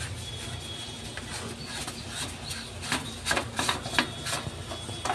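Plastic filter cap on an auxiliary air compressor being worked open by hand: a scatter of small scrapes and clicks, strongest in the second half, over a low steady background hum.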